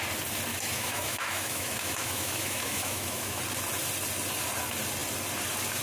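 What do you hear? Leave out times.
Pork pieces frying in a pan: a steady sizzle with scattered clicks and taps of a utensil against a glass jar.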